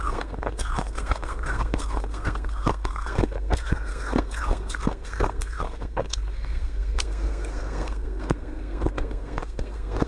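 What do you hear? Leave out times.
Close-miked soft crunching and chewing of pink shaved 'cotton ice', a dense run of small crackles, with a metal spoon scraping and scooping the ice in the bowl. A steady low hum sits underneath.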